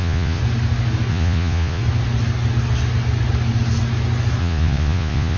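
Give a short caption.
Steady low mechanical hum with an even, unchanging pitch.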